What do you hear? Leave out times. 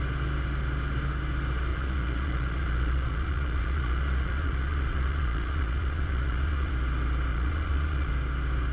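Yak-52's M-14P nine-cylinder radial engine and propeller running steadily in level flight, heard loud from inside the cockpit, with no change in pitch.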